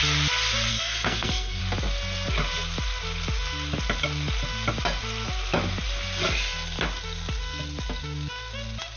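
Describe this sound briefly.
Mangrove snapper fillets sizzling as they fry in oil in a skillet.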